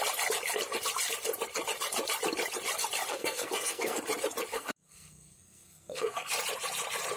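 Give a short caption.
Wooden hand churn twirled back and forth in a clay pot of curd, sloshing in a rapid, even rhythm as the curd is churned into buttermilk to bring up butter.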